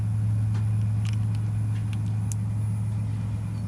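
A steady low mechanical hum, like a running motor or engine, with a few faint light ticks over it.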